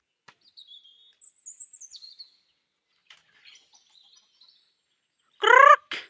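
Small birds chirping faintly, then near the end a loud, short squawk from a chicken (a harsh 'krrk'), followed at once by a shorter second note.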